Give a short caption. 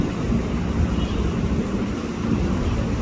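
Steady low rumble of a diesel locomotive's engine running.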